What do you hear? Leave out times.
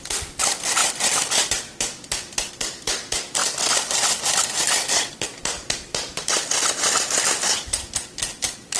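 Metal hand-operated flour sifter being worked over a bowl: a rasping, rapidly clicking rattle as the flour is pushed through the mesh.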